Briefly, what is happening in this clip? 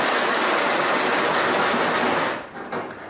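The edge of an inspection cover is dressed by hand on a workbench.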